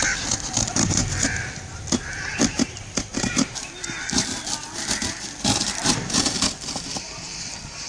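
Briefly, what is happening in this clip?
Utility knife blade cutting and scoring corrugated cardboard: many sharp clicks and short scrapes as the blade pushes through.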